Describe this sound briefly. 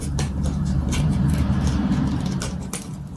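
Small scissors snipping through paper, cutting a wavy edge along a strip, with paper rustling between the cuts.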